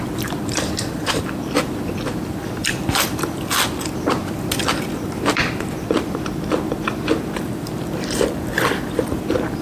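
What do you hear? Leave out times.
A person eating close to the microphone: chewing and crunchy bites of noodle soup with raw greens and grilled chilies, heard as many irregular sharp clicks.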